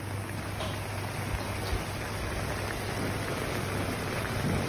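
Chicken and chorizo paella stock boiling hard with the rice in a wide paella pan on high heat: a steady bubbling, sizzling hiss with a few faint pops. The rice is still covered by the liquid, which is reducing.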